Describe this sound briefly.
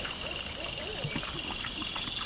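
Night insects, crickets, chirping in a steady pulsing chorus.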